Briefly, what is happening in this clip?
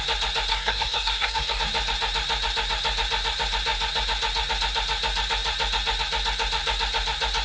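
The 1992 VAZ 21053's 1500cc carburetted four-cylinder engine spinning.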